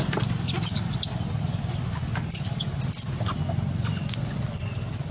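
High-pitched animal squeaks and chirps, short and in quick clusters, some gliding in pitch, over a low steady rumble.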